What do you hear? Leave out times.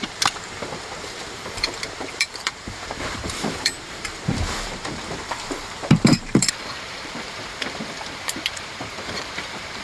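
Steady rain falling on the car's roof, with scattered clicks, taps and knocks of small camping gear being handled on a wooden table.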